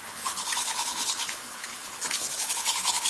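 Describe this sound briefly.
Toothbrush scrubbing against teeth: fast, rough back-and-forth strokes in spells, with short pauses between them.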